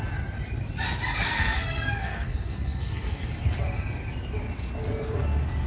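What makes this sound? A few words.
rooster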